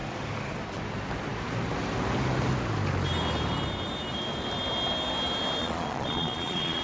Loud city ambient 01
ambience, Budapest, car, cars, city, field-recording, horn, noise, street, traffic